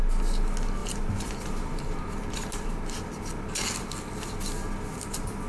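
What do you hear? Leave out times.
Hands handling trading cards and plastic card sleeves: light rustles and small clicks.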